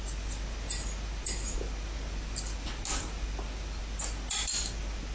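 Handheld metal garlic press crushing garlic cloves and being scraped clean with a small knife: a handful of short metallic clicks and scrapes, the loudest about two and a half seconds in and two close together near the end.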